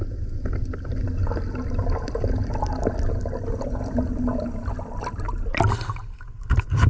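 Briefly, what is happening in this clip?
Underwater sound picked up by a camera during a breath-hold dive.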